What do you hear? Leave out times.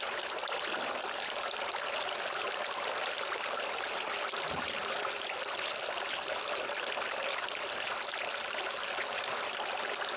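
Water trickling and splashing steadily as it spills from the tiers of a three-tier concrete outdoor fountain into the basins below.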